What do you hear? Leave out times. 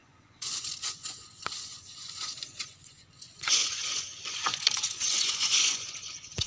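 Dry leaves, twigs and brush crackling and rustling in long stretches, with a couple of sharp knocks in between.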